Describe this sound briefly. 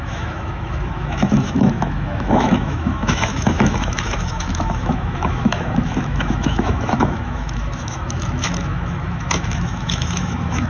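Hands handling a cardboard phone box and a phone battery in its plastic wrapper: scattered clicks, taps and rustles.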